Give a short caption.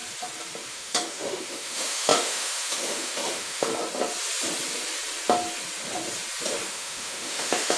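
Pork belly cubes sizzling in a wok in their rendered fat and sweet soy sauce, stirred with a metal spatula that scrapes and clicks against the wok many times.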